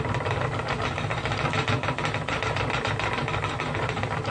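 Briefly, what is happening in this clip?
Wooden treadle spinning wheel running steadily as wool is spun, a continuous, evenly rhythmic mechanical rattle from the turning wheel and its treadle.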